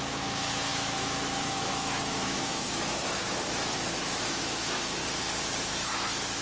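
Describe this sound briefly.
Pressure washer spraying water onto a side-by-side's plastic body panels: a loud, steady hiss with a constant hum underneath, rinsing off the degreasing soap.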